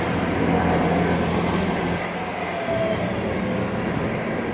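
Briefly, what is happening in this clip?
Steady city traffic noise: a low rumble and hum of vehicle engines, with no single event standing out.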